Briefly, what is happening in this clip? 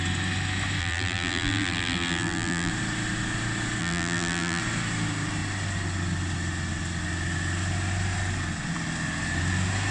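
Toyota Hilux camper's engine straining through deep muddy ruts.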